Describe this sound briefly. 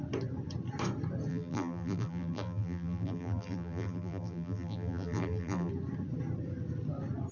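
Metal spoon clinking and scraping against a stainless steel pan while stirring thick kheer, in scattered light clicks.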